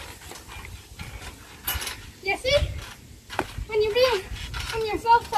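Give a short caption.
Repeated bouncing on a trampoline.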